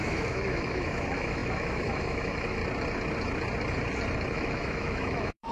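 A heavy vehicle engine running steadily under a wash of noise. Near the end the sound cuts out for a moment and a slowly rising siren begins.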